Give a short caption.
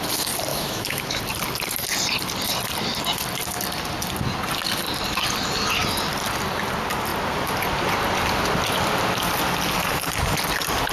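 Dog chewing a raw chicken leg.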